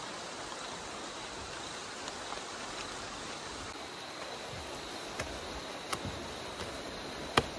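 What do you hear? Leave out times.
Steady hiss of distant running water.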